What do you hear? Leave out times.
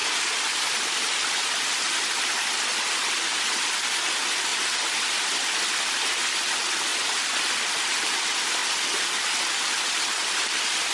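Small waterfall pouring down a rocky jungle stream: a steady, unbroken rush of falling water.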